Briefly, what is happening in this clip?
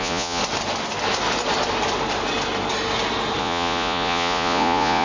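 Coil packing line machinery running.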